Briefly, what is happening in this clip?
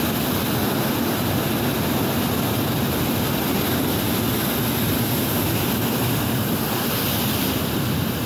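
Waves and white water rushing in the rocky gorge, with wind on the microphone.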